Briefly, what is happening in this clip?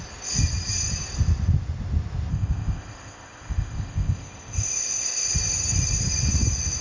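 Altar bells ringing at the elevation of the chalice during the consecration.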